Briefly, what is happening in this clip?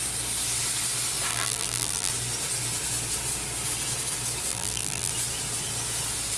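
Compressed air from an air-hose blow nozzle blasting through a window air conditioner's wet front coil, driving the soaked-in dirt and water out of the fins.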